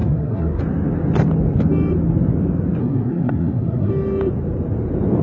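Engine and road noise from inside a vehicle moving at highway speed. A horn sounds in short toots about four seconds in and twice more near the end.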